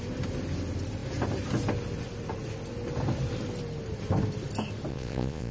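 Car driving slowly over a rough unpaved street, heard from inside the cabin: a steady low engine and road rumble with a faint steady whine, and irregular small rattles and knocks from the car jolting over the bumps.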